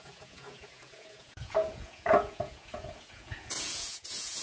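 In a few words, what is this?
spray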